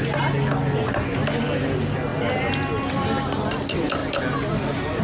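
Wooden muddler knocking and grinding against the bottom of a stainless steel cocktail shaker while muddling mint: a few sharp knocks, one at the start, then about a second apart, and a quick cluster of three near four and a half seconds in, with voices chattering in the background.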